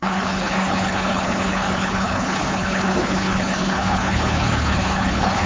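Heavy Fuso truck's diesel engine idling steadily, with a deeper low hum coming in about four seconds in.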